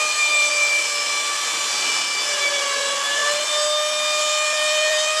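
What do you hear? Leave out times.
Electric trim router switched on and spinning up to a steady high whine, cutting a plywood piece. Its pitch dips briefly a few times as the bit takes load.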